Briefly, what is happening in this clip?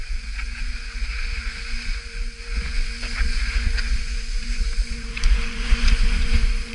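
Skis scraping and hissing down a steep snow couloir, with wind buffeting the action camera's microphone as a constant low rumble. A few short clicks and knocks come from ski and pole contact along the way.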